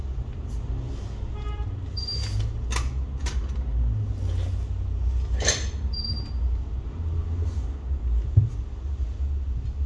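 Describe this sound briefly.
Light clicks and taps of hands handling a phone's parts and repair tools on a workbench mat, over a steady low hum.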